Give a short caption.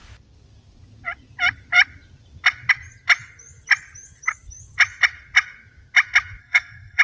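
Hunter's turkey call imitating a hen.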